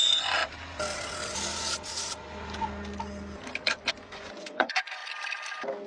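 Wood lathe running with a low motor hum while a turning tool scrapes the spinning wood, then several sharp clicks and taps as wooden parts are fitted to the chuck by hand. The sound changes abruptly a few times.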